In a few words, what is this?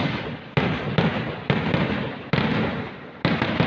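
fireworks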